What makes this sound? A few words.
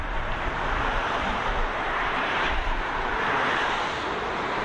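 wind noise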